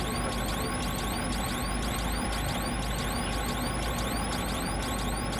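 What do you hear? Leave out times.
A van's engine running at idle, a steady low hum.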